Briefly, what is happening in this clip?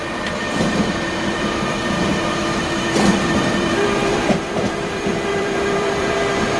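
BLS Re 485 (Bombardier Traxx) electric locomotive passing slowly on its own.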